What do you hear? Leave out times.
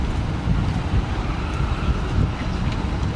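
Steady city street traffic noise with a heavy, churning low rumble throughout and no distinct single events.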